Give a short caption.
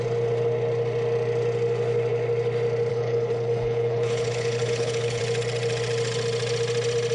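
Wood lathe motor running with a steady hum while a turning tool cuts the inside of a spinning cherry bowl, throwing off shavings.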